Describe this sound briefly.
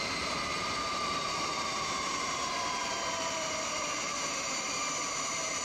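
Honda Insight i-MMD hybrid's electric drive motor and inverter, recorded in the engine bay, making several whines that rise in pitch as the car speeds up and fall as it slows, over a steady high tone.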